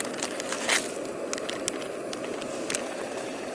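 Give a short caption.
Instant ramyeon boiling hard in a camping pot.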